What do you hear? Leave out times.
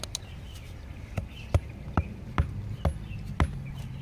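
A series of sharp knocks of a hard object striking rock, about ten in all.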